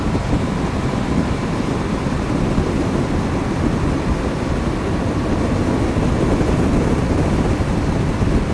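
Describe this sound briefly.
Mercedes-Benz GenH2 fuel-cell truck driving, heard from outside: a steady rumble of tyres on the road mixed with wind noise.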